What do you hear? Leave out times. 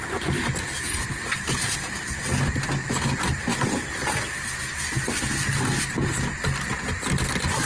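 Irregular knocks, clicks and rubbing from a rubber air intake hose being worked back onto an engine's throttle body, with a few louder thumps.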